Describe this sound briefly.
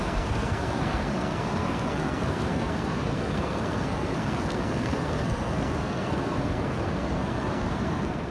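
Steady rushing noise of wind buffeting the microphone mixed with surf washing up the beach, heaviest in the low end, as the bike rolls along the wet sand.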